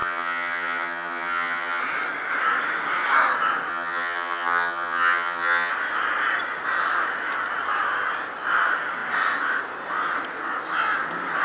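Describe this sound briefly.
A large flock of rooks cawing.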